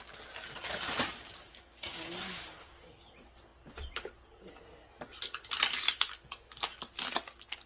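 Plastic packaging rustling as a car seat base is pulled out of a clear plastic bag, then a run of sharp crinkles and crackles of plastic wrap in the last few seconds.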